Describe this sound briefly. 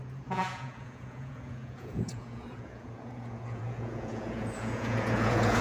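Box truck's diesel engine running as the truck moves past close by.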